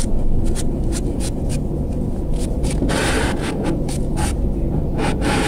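Scratchy rubbing and small clicks of a gloved hand working powder detergent in a front-load washing machine's plastic dispenser drawer, with two longer scraping rustles, one about halfway through and one near the end.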